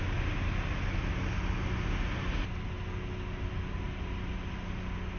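Steady low drone of a ship's diesel engines under a broad rushing noise; the higher rushing drops away abruptly about two and a half seconds in, leaving the hum.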